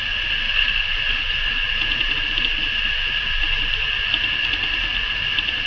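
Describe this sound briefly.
Steady high-pitched background whine with hiss, and a few faint light taps of a fine-tip permanent pen dotting on EVA foam.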